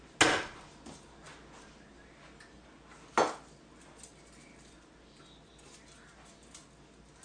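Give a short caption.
Chef's knife knocking on a wooden cutting board as it slices the tips off garlic cloves.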